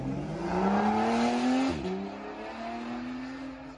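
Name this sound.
car engine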